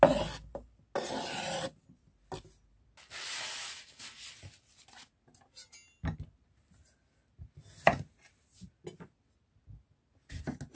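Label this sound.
knife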